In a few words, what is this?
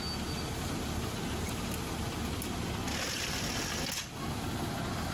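fire engine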